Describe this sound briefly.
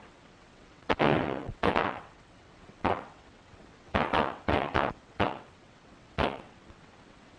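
A gunfight: more than a dozen gunshots fired at irregular intervals, some in quick runs, each with a short echo.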